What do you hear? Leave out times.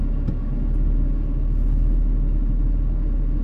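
Heavy truck's diesel engine running as the loaded rig moves slowly.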